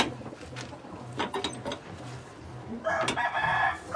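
A rooster crows once, about three seconds in, a held call lasting about a second. Earlier there are a few sharp clacks from the metal tortilla press being opened and shut, the loudest just at the start.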